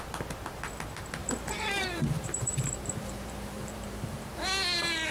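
Siamese cat meowing twice, a short falling meow and then a longer, louder one, while a hand smacks its rump in a quick run of pats, several a second.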